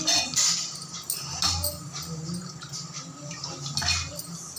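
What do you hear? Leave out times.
Soaked chana dal being scooped by hand out of a bowl of water and dropped into a steel mixer-grinder jar: faint wet handling and dripping, with a few light clicks against the steel.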